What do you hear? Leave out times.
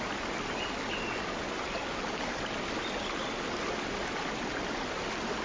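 A steady, even rushing hiss with faint, short high chirps coming in small clusters now and then.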